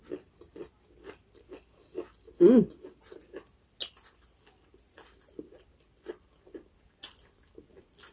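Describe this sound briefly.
Close-up chewing of crispy fried chicken: irregular crunching and wet mouth sounds as the breading is bitten and chewed.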